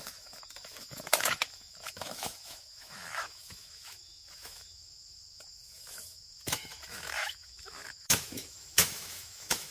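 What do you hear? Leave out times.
Dry bamboo leaves and papery shoot sheaths crackling, with scattered sharp snaps and rustles as a wild bamboo shoot is handled in the leaf litter. A steady high insect drone runs underneath.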